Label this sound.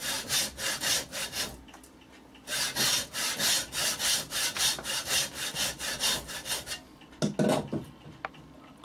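hand saw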